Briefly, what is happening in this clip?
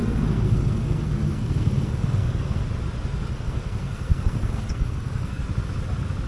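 Motorcycle riding through city traffic: a steady low rumble of the bike's engine and road noise, with other vehicles around it.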